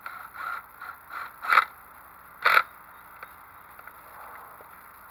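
Cordless drill driving a screw into the corner of an elevated dog bed's metal frame in short trigger bursts: a string of brief pulses, then two louder bursts about a second apart.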